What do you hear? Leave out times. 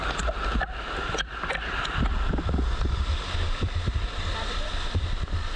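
Small waterfall pouring over a rock into a pool, close to the microphone: loud, steady rushing and splashing water.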